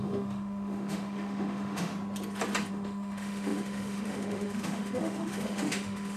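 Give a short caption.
Industrial lockstitch sewing machine stitching a fabric face mask over a steady electric hum, with a few sharp clicks and short clattery bursts.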